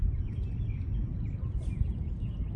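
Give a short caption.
Outdoor pond-side ambience: a steady low rumble with many small bird chirps scattered throughout, and a few faint clicks.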